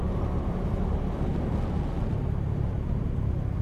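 Motorcycle engine running while riding, heard as a steady low rumble.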